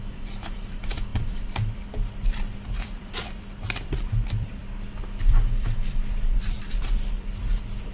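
Upper Deck Ice hockey trading cards handled by hand and a clear plastic pack wrapper pulled apart: faint scattered card flicks, ticks and plastic crinkles over a faint steady hum.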